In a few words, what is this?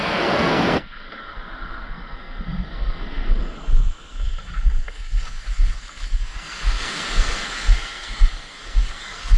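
water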